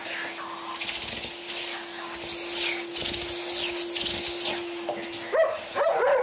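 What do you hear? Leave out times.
Vacuum cleaner running with a steady hum while an Alaskan Malamute vocalizes at it in repeated short bursts.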